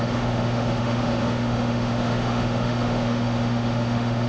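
Cessna 182's six-cylinder piston engine and propeller droning steadily in flight, heard inside the cabin.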